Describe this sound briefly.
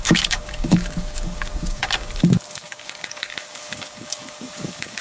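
Pneumatic brad nailer firing brads into plywood.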